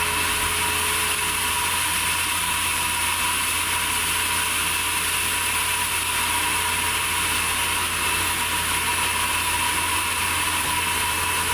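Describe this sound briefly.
Band sawmill running steadily, its vertical band-saw blade cutting lengthwise through a large log, over the low hum of the machine's drive.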